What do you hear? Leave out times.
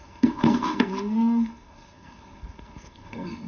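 Hard black rack parts and pegs knocking and clicking as they are handled and fitted together, a few sharp knocks with quiet gaps between.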